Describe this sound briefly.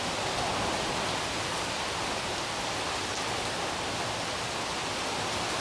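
Heavy rain falling steadily in a thunderstorm: a dense, even hiss with a few sharper drops ticking through it.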